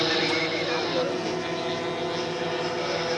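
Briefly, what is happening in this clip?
Large multi-engine RC scale model aircraft flying past, its engines giving a steady drone.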